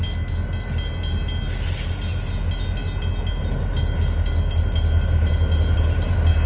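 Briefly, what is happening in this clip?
Diesel locomotive approaching, an EMD GP40-2's turbocharged 16-cylinder 645 engine.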